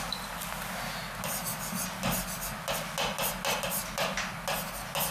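Pen writing on an interactive whiteboard screen: a run of quick taps and short scrapes as the letters are drawn, starting about a second in.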